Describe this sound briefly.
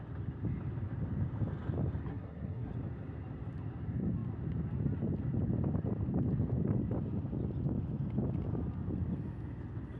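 Crawler crane's diesel engine running as it hoists a precast concrete bridge girder, with wind gusting on the microphone and indistinct voices.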